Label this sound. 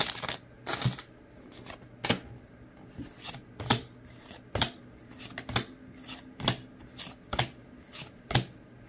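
card pack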